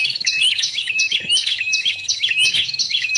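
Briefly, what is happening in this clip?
Olive-backed tailorbird calls mixed with red-headed tailorbird calls, played as a bird-lure recording.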